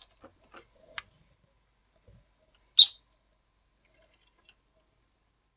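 Tools being handled on a workbench: a few light clicks and taps, a dull knock, then one sharp, high click about two and a half seconds in. These are a magnifying glass and a soldering iron being picked up and set to a driver board.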